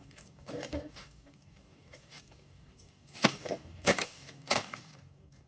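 Green bamboo poles being split with a machete: sharp cracking knocks, a few lighter ones about half a second in, then four loud cracks in the second half.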